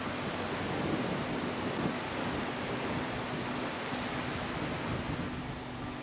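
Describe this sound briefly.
Steady rushing of wind over the microphone.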